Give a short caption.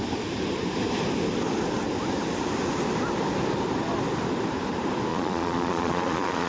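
Large ocean waves breaking and washing up the beach: a steady, unbroken rush of surf.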